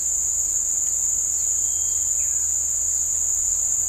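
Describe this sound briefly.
A chorus of insects giving a steady, loud, high-pitched drone.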